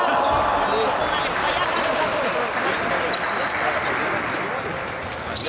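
Busy sports-hall noise: shoes squeaking on the wooden floor and overlapping voices. It is loudest just after the touch and eases off over the next few seconds.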